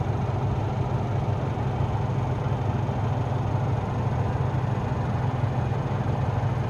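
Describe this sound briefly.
Heavy-duty diesel engine of a Freightliner Cascadia semi tractor idling steadily, a constant low hum.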